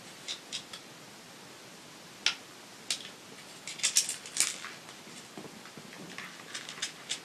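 Scattered light clicks and rattles as a cat paws at a plastic treat-dispensing tower toy, with dry food pieces knocking around in its plastic tray. A quick cluster of clicks comes about four seconds in.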